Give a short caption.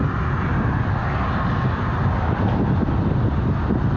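Gasoline flowing from a fuel pump nozzle into a car's tank, a steady rush that does not let up.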